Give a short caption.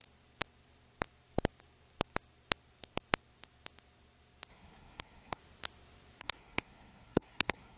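Surface crackle of an old film soundtrack.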